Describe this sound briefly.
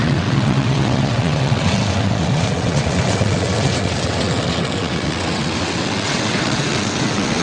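Double-stack intermodal freight train rolling past close by: a steady, loud rumble of steel wheels on rail, with the clickety-clack of wheels over rail joints.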